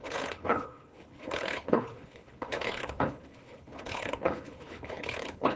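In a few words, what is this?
ratchet wrench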